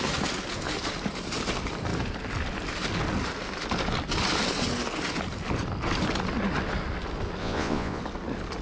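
Mountain bike riding over a rough trail: a steady noisy rush with many quick rattles and knocks from the tyres and bike, and heavy low rumble typical of wind on the microphone.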